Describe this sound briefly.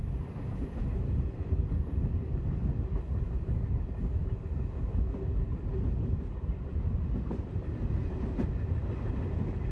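MLW-built CP 1557 diesel locomotive, its turbocharged Alco 251 engine running steadily as it hauls the train, heard from a coach window together with a heavy rumble of the moving train and the clickety-clack of wheels over the rail joints.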